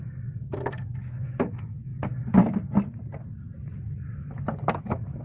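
Scattered light knocks and clicks from hands handling a fiberglass RC model tugboat, over a steady low hum. The knocks are irregular and bunch together in the first half and again about four and a half seconds in.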